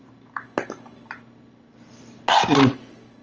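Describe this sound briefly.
A can of Skoal Straight dip being packed.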